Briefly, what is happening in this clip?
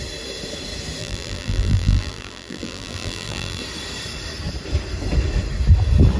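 Steam tram locomotive hissing steam.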